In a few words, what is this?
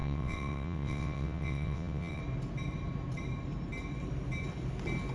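crossing bell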